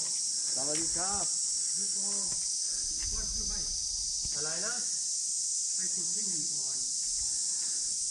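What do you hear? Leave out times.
Steady high-pitched insect drone, with quiet voices talking now and then beneath it.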